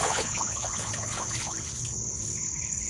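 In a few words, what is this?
mink splashing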